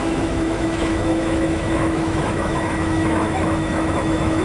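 Inside a SEPTA Silverliner electric commuter railcar under way: the steady rumble of the car running on the rails, with a hum held on one steady pitch.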